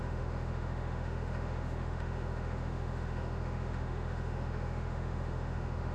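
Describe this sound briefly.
Kioti CK30 compact tractor's diesel engine idling steadily.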